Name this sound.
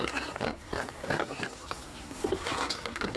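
plastic bag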